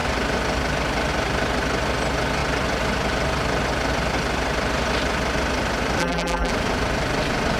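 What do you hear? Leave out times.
Steady low rumble of car engines idling at a closed level crossing, with a constant hum and no change in level.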